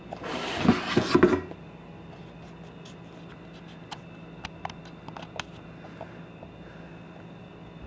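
Camera handling noise: a loud rustle, with a couple of dull knocks, about half a second in as the camera is picked up and moved. Then scattered faint clicks and taps over a faint steady hum.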